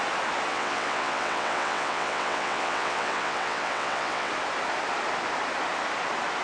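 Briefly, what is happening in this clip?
Steady rush of whitewater from Shell Creek tumbling over rocks and cascades in the canyon below Shell Falls, running high with spring snowmelt.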